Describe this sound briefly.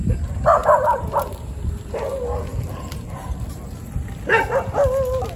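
A dog barking and yipping in repeated short calls.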